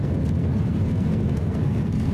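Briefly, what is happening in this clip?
Cabin sound of a Boeing 767-300 on its takeoff roll: the jet engines run at takeoff power with a steady, loud, deep noise.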